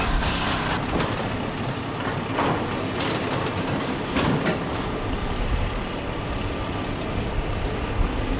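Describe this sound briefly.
Heavy diesel demolition machinery, a hydraulic excavator among it, running steadily, with repeated cracks and crashes of splintering timber and falling debris as a wood-framed building is torn down.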